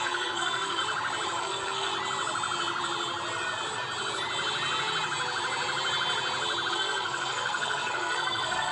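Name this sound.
siren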